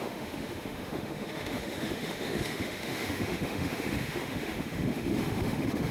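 Wind buffeting the microphone in uneven gusts, over the wash of low sea waves.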